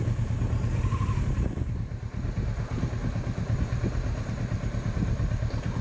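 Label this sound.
motorcycle engine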